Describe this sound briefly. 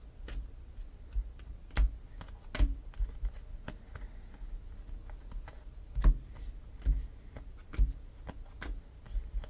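Stack of trading cards being handled and sorted by hand.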